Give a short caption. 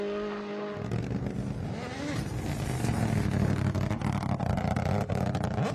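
Rally car engines at full throttle.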